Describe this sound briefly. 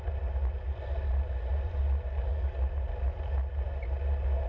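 Wind buffeting and road rumble on a road bike's handlebar-mounted camera while riding: a loud, steady, deep rumble with a rushing hiss above it.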